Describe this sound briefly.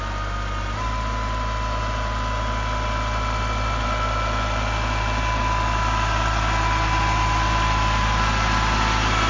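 Kubota compact tractor's diesel engine running under load as the front-loader bucket pushes deep snow.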